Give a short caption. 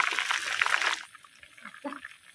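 A whole chicken deep-frying in hot oil in a kadhai, with a dense crackling sizzle.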